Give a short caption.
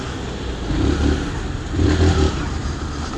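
Honda CG 150 Fan motorcycle's single-cylinder four-stroke engine running while being ridden through traffic, the revs rising and falling several times through the gears.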